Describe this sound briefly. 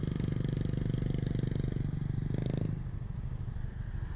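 Motorbike engines running as the bikes ride along a road: a steady engine drone under road noise.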